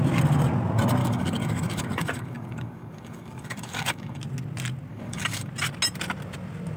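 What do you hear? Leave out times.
Metal hand tools clinking and scraping at a tractor engine's rear crankshaft housing.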